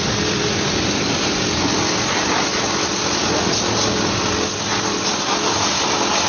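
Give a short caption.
Pressure washer running steadily: a pump hum under the hiss of a high-pressure water jet spraying onto a motorcycle.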